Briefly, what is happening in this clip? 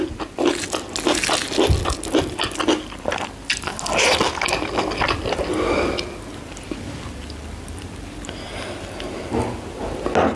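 Close-miked eating.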